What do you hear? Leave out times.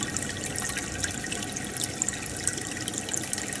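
Steady bubbling and trickling of aquarium water from an air bubbler.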